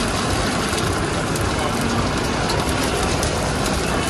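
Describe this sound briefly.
Steady hiss of seafood frying in a hot pan over a gas burner.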